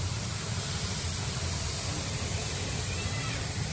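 Jet engines of a Boeing 737 cargo jet running as it rolls along the runway: a steady rushing noise over a low rumble.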